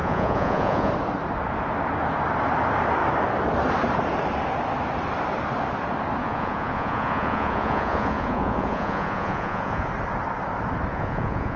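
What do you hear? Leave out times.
Steady motorway traffic noise from lorries and cars driving past.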